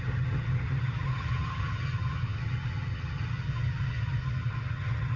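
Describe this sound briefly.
Wind buffeting the microphone of a camera carried on a paraglider in flight.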